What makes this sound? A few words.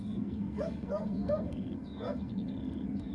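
dog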